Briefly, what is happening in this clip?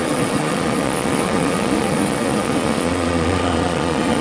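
Scharmann HeavyCut CNC floor-type horizontal boring mill running.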